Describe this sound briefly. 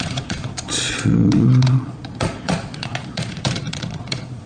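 Small screwdriver working tiny screws out of a laptop's metal frame, with a quick, irregular scatter of light metallic clicks and ticks as the tip engages, turns and the screws are lifted out.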